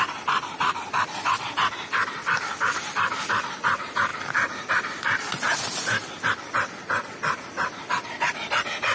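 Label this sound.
dog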